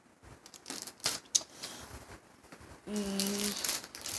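Clear plastic packaging of craft supplies crinkling and rustling as packets are handled and set down on a pile, with a short hum from a voice about three seconds in.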